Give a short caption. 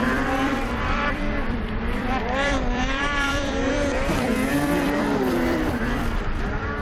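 Racing snowmobile engines revving up and down as the sleds race round a snow track, the pitch rising and falling with the throttle.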